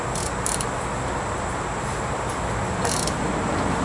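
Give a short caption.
Wrench and ratchet on a car's rear brake caliper bolts.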